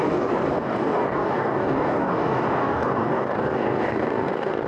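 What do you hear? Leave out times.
Steady city street traffic noise, with vehicles running past.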